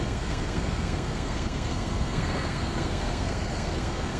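Helicopter in flight, heard from on board: loud, steady rotor and engine noise with a rapid low beating.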